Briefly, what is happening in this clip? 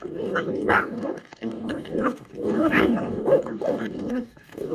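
Corgi puppies growling at each other over a shared food bowl, a dense, overlapping grumble from several pups. Short sharp yips and snaps break in now and then.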